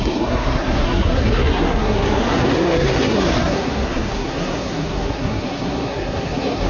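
Ocean surf breaking and washing up the sand, with a wash of whitewash swelling about two and a half seconds in. Wind buffets the microphone with a low rumble.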